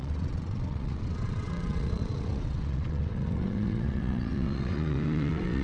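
Road traffic rumbling, with one vehicle engine coming up from about three and a half seconds in, its pitch rising steadily as it accelerates.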